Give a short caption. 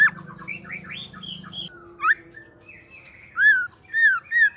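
White-rumped shama calling: loud, arched whistled notes in quick runs of three or four, between stretches of softer rapid chattering notes.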